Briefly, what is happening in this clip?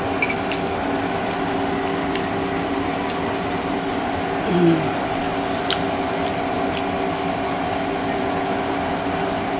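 Close-miked eating of sauce-soaked seafood boil: soft wet squishes and small sharp mouth and utensil clicks, over a steady background hum.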